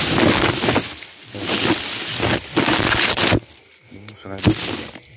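Woven plastic sack rustling and crinkling in several loud bursts as it is handled, then a brief voice and one sharp knock about four and a half seconds in.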